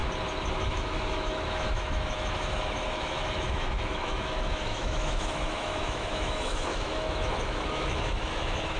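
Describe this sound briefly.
Kobelco SK200 hydraulic excavator working, its diesel engine running steadily under load with a steady whine over a low rumble.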